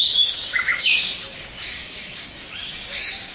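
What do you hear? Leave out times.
Nightingale singing: separate phrases of varied whistles and chirps, broken by runs of fast repeated notes.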